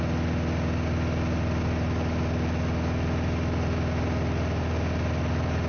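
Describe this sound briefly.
Piper Archer's four-cylinder piston engine and propeller running at climb power, heard inside the cabin as a steady, unchanging drone.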